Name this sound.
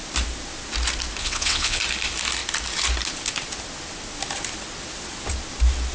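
card handling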